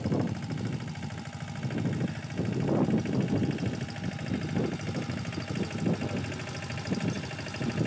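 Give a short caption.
Engine of a wheat reaper-binder running as it cuts and ties the crop, its loudness rising and falling unevenly.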